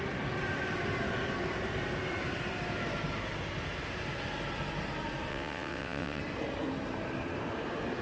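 Two Renfe class 446 electric multiple units crossing on adjacent tracks. There is steady running noise of wheels on rail, with a whine over it that wanders in pitch.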